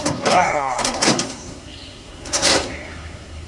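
Metal tools and sheet metal being handled: a few sharp clanks and knocks, with a short creaking squeal about half a second in.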